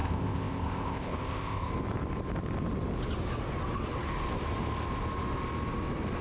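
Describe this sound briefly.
Go-kart engine running hard at high revs, heard onboard. Its high whine dips and climbs again several times as the kart slows for corners and accelerates out, over a steady noisy rush.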